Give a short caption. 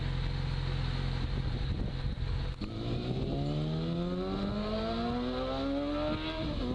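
Motorcycle engine running at a steady low idle.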